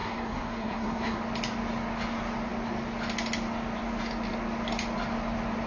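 Computer mouse button clicks in three short groups: a pair, then a quick run of three or four, then another pair, over a steady low hum.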